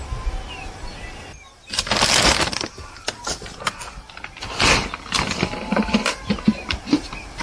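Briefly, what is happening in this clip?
Plastic feed sack rustling and crinkling among scattered clicks and knocks.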